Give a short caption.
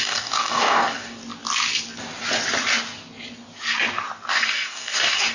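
Hands rubbing coarse salt into raw fish in a plastic bowl, in short irregular bursts of gritty rubbing and handling, over a faint steady hum.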